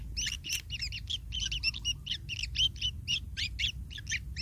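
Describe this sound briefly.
Kingfisher nestlings begging in the nest burrow.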